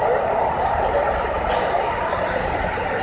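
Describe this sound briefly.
A stopped Bombardier FM-95A Metro train, whose brakes have been sticking, gives a steady din.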